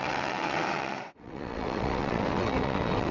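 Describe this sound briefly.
Steady vehicle driving and road noise.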